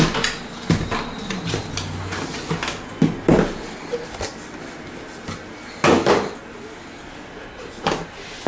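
Handling sounds from a metal trading-card tin and its cardboard sleeve: a string of separate knocks and clunks, the loudest about three seconds in, as the tin is set down on a mat and its lid is worked open.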